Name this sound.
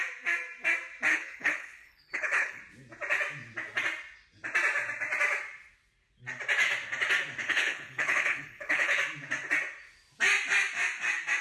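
duck call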